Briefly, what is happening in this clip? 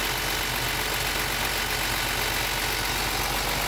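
Scania R 450 truck's inline six-cylinder diesel engine idling steadily.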